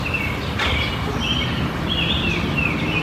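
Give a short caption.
Small birds chirping in quick, repeated short notes almost without pause, over a low steady rumble.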